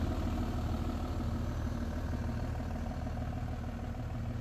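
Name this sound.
truck engine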